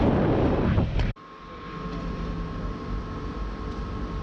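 Loud riding noise from a motor scooter on the move, cut off abruptly about a second in. Then a steady, quieter hum with a faint steady whine as a petrol pump dispenses fuel into the scooter's tank.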